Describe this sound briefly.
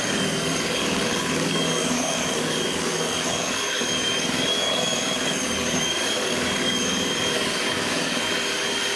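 Electric mixer motor running steadily as it beats cake batter, with a steady high whine over the whirr of the beaters.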